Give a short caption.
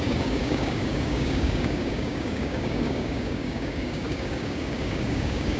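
Storm wind blowing against a tent, heard from inside: a steady rushing on the fabric.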